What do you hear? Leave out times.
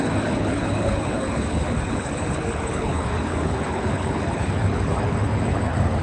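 Tram running through an underground stop: a steady rumble of wheels on rails.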